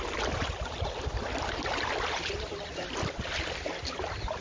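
Shallow lake water lapping and splashing at a sandy shore, with small irregular splashes, over a low steady rumble.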